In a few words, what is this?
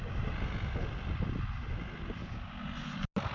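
tractor engine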